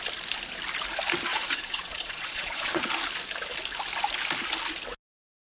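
Hydraulic ram pump cycling: its waste valve shuts with a sharp click about every second and a half, over the steady splash of water spilling out of the valve. The sound cuts off suddenly about five seconds in.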